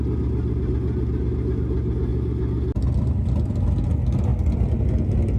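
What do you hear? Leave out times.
Dirt late model race cars' V8 engines running loud.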